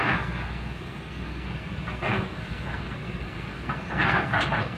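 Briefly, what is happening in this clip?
Kobelco long-reach excavator's diesel engine running steadily under load as the boom and bucket work, with about ten short, sharper bursts of noise at irregular intervals.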